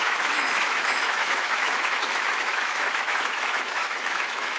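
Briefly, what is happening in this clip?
Large audience applauding.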